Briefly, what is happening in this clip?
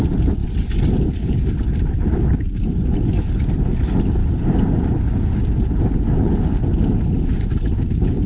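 Wind rushing over the camera microphone together with the rumble of mountain bike tyres rolling fast down a dirt trail.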